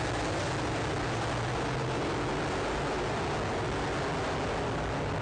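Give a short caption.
A pack of dirt modified race cars running together on a clay oval, their V8 engines at racing speed, loud and steady.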